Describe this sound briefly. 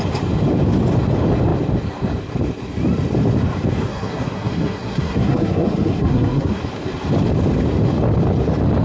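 Indian Railways passenger coach running along the track, a steady loud rumble of wheels on rails heard right beside the coach from its open doorway.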